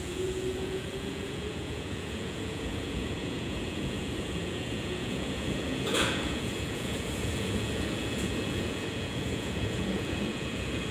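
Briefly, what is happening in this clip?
Nishitetsu commuter train pulling out of the station and rolling past.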